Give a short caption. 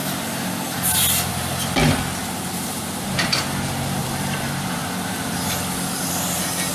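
Mini excavator's diesel engine running steadily, growing louder in stretches as the arm and bucket work.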